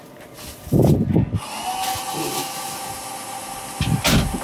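A steady electrical whine, like a small motor, starts abruptly about one and a half seconds in, after a couple of dull thumps. A sharp click comes near the end.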